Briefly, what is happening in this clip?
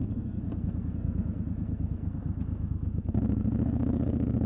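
Triumph Scrambler 1200 XC's 1200 cc parallel-twin engine heard from the rider's seat, running at low speed in traffic with several short pulls on the throttle and lower, quieter running between them.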